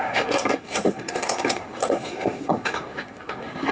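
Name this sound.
hammer and punch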